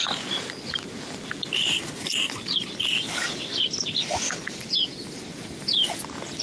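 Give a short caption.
Songbirds singing: many short high chirps and rapid trills, several birds calling over one another.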